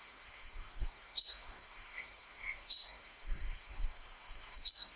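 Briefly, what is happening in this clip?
A bird calling over and over.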